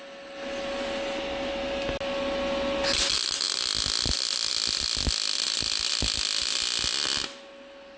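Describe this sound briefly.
Wire-feed (MIG) welder arc crackling as a small steel web is welded onto a brake pedal.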